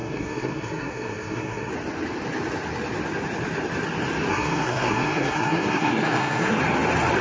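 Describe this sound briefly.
A convoy of heavy military trucks driving past one after another, engines running and tyres on the road.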